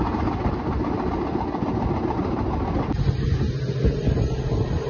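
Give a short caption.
Train running on the rails: a loud, steady rumble and rattle.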